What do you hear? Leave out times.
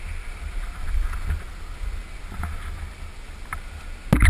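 Knocks and scrapes of a climber's hands, shoes and helmet against a concrete climbing wall, picked up by a helmet-mounted camera, over a low rumble of handling and rubbing noise.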